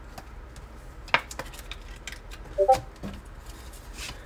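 A few scattered sharp clicks and light taps, the loudest about one and a half seconds in and another small cluster about three seconds in.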